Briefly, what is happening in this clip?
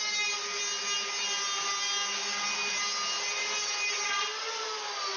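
Electric hand power planer running, its cutter head whining steadily as it shaves the corners off a square wooden mast spar to make it eight-sided.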